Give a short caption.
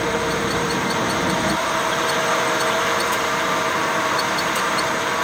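Duplo System 4000 booklet-making system running: a steady mechanical hum with a few held tones.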